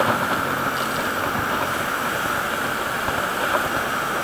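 Steady wind rush and road noise on a camera microphone while riding a bicycle along a city road, with a couple of faint ticks late on.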